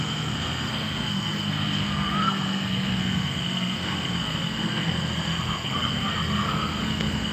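Outdoor ambience: a steady high-pitched hum and a low hum run under a few short bird chirps, one about two seconds in and a quick run of them about five and a half to six and a half seconds in.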